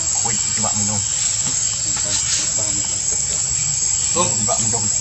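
Insects calling in the forest: a steady, high-pitched continuous drone, with faint low voices in the background about half a second in and again near the end.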